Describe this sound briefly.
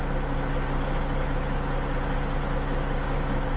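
Narrow-gauge steam locomotive standing still, giving off a steady mechanical hum with a low drone that does not change.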